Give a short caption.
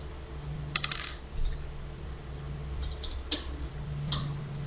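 Scattered light clicks and ticks of plastic and metal parts as the single screw holding the Dell Latitude D630's cooling fan is taken out and the laptop's bottom chassis is handled, over a low steady hum.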